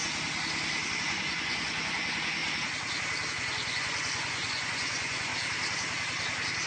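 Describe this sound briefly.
Sawmill band saw running steadily with a high whine as it rips a log into planks, while its drive hums underneath.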